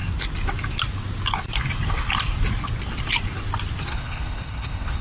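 A person chewing cooked pig intestine with the mouth close to the microphone: irregular wet lip smacks and clicks, about six or seven over a few seconds.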